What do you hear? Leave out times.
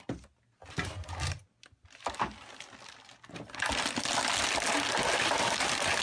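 Thin clear plastic packaging bag crinkling as it is handled and pulled off a plastic toy van. A few light rustles and taps come first.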